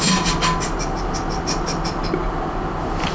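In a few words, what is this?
clicks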